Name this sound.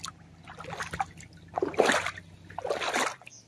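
wading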